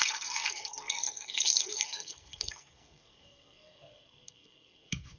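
Milk poured in a stream into a pressure cooker pot of chopped carrots, splashing and trickling for about three seconds and then stopping. A short knock near the end.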